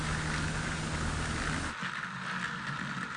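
Battery-powered toy train running on plastic track, its small motor making a faint, steady sound.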